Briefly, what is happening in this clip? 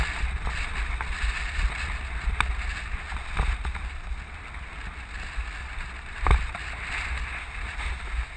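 Wind noise on the microphone over the low rumble of a vehicle rolling along a rough dirt road, with a few sharp knocks from bumps.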